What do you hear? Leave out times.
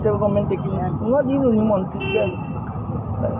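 A man speaking at length over a steady low rumble of passing vehicles.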